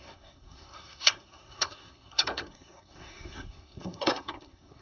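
The hood latch of an OBS Ford pickup is worked by hand and the hood is raised: a handful of sharp metal clicks and clanks, spread over a few seconds.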